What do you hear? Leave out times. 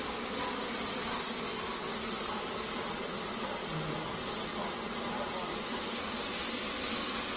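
Steam locomotive 60163 Tornado, a Peppercorn A1 Pacific, running slowly in with its train. A steady hiss of steam grows louder as it approaches and comes alongside, with faint tones falling in pitch as it slows.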